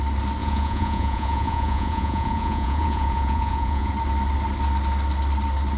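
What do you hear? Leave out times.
Cessna 172P's four-cylinder Lycoming engine and propeller droning steadily, heard inside the cockpit, with a steady high tone on top.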